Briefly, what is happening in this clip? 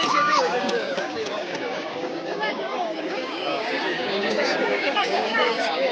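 Large crowd of spectators chattering, many voices overlapping at once.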